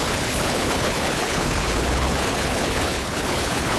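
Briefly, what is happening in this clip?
Loud, steady static hiss spread evenly across all pitches.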